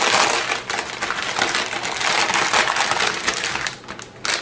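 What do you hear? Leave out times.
Small plastic bags of diamond painting drills crinkling as a strip of them is unrolled and spread out by hand.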